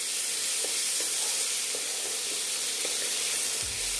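Sliced onions and potatoes sizzling in mustard oil in a kadai over medium heat, stirred with a wooden spatula that knocks lightly against the pan a few times.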